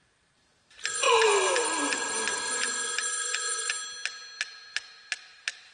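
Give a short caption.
A string of ringing sounds that start suddenly and die away.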